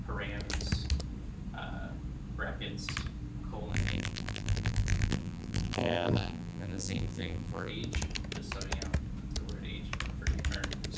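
Typing on a computer keyboard: several bursts of quick key clicks with short pauses between them, over a steady low hum.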